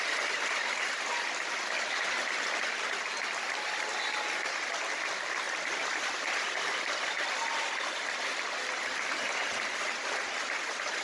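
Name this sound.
audience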